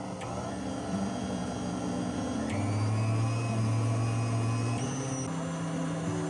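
KitchenAid stand mixer running steadily, its wire whip beating heavy cream and sugar in the stainless steel bowl until the cream thickens.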